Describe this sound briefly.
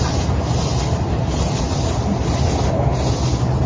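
Hand rubbing on a car's painted lower door panel.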